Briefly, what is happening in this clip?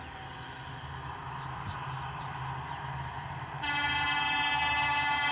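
Locomotive horn of an approaching train sounded in two long blasts.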